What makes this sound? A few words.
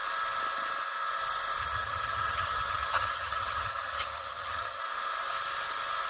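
cloth rubbing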